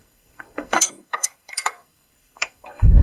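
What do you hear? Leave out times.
Scattered metallic clicks and clinks of hand tools and a nut on the threaded rod of a clutch spring compressor as a tractor clutch pressure plate's springs are being compressed.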